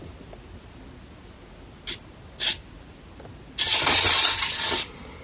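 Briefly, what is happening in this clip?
A hand-spun lazy susan turntable turning under a wet acrylic pour, giving a couple of clicks and a few short scraping noises.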